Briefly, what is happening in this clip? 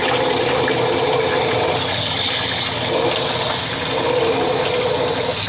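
Garden-hose water rushing through the water jacket of a 1937 Ford flathead V8 block and pouring out into a plastic bin, flushing out rust and deposits.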